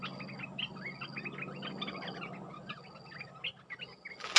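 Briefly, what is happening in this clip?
Olive-winged bulbuls calling in a fast run of short chirps.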